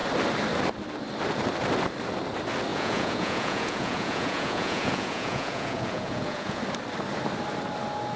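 Steady rushing wind noise on the microphone of a bicycle-mounted camera during a ride, sped up eightfold along with the video so that it comes out as a dense, high hiss.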